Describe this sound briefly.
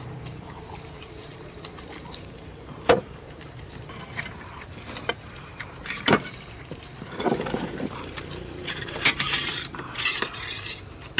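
Metal spoons clinking and scraping against plates in scattered clusters of sharp clicks, while eating from plates of rice, over a steady high shrill of insects.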